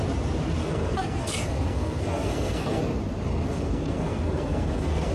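Long freight train rolling past: a steady low rumble of wheels on rails, with a couple of brief higher-pitched sounds a little over a second in.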